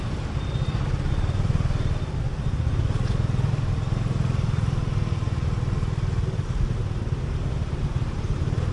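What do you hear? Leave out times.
Motorcycle running steadily as it is ridden, a continuous low rumble.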